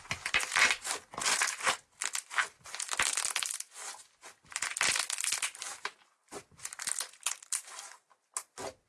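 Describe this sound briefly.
White slime being squeezed, stretched and pressed by hand, giving dense runs of small crackles and pops.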